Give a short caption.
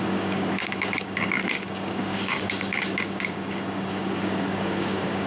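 Melted cheese curd worked in a glass bowl of hot water.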